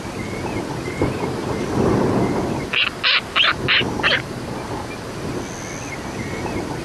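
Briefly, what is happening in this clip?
An owl calling.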